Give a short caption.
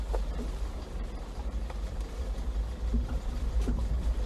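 Toyota Fortuner driving on a rough off-road trail: a low, steady rumble of engine and drivetrain.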